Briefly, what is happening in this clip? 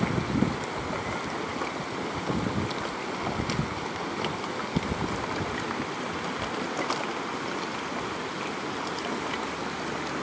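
A river in flood rushing past, a steady wash of water noise.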